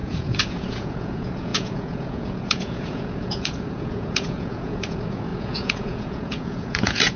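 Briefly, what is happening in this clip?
Scissors snipping into bread dough rolls on a metal baking tray, heard as scattered sharp clicks of the blades.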